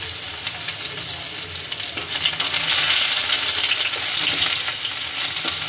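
Chopped onion frying in hot mustard oil with cumin seeds in a stainless steel kadhai: a steady sizzling hiss full of small pops and crackles, as a spoon stirs it around the pan.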